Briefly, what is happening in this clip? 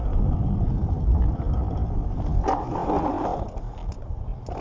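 Mountain bike ridden fast down a dirt trail: tyres rolling and crunching over packed dirt and gravel, with wind rumbling on the bike-mounted microphone. Frequent sharp knocks and rattles from the bike over bumps.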